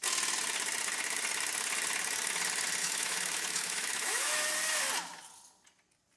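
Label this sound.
air wrench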